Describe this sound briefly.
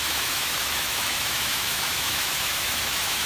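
Steady rain falling on leafy trees, an even hiss of drops on leaves.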